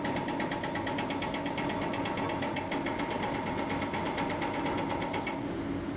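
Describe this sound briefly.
Hydraulic breaker on a Cat 330DL excavator pounding rock with rapid, even blows in bursts.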